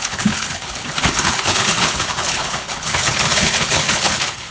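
Plastic zip-top bags crinkling and rustling as they are shaken by hand, with chunks of chicken and hot dog inside; a dense, irregular crackle that eases off near the end.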